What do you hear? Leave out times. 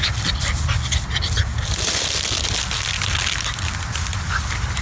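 A dog panting in short breathy bursts over a steady low rumble.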